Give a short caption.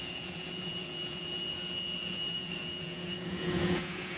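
Thermwood five-axis CNC router running: a steady high-pitched spindle whine over a machine hum.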